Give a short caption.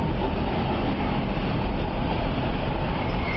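Electric tram heard from inside the passenger car while running.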